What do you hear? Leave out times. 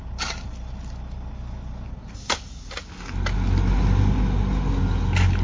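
Steel shovel scraping and stabbing into loose stony gravel several times, over a dump truck's diesel engine running.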